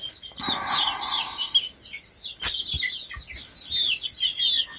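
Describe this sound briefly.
A flock of young chickens peeping faintly and continuously, many short high calls overlapping, with an occasional lower cluck and a few sharp clicks.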